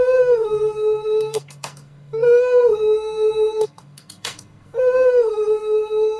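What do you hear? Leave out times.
Three audio clips cut from a band's multitrack recording, played back one after another.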